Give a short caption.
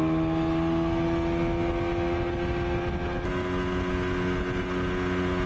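55 horsepower outboard engine opened up on the water under load.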